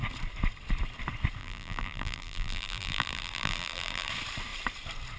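Mountain bike descending a rough dirt track, its frame and parts knocking and rattling over bumps. From about halfway in, the tyres splash through muddy puddles.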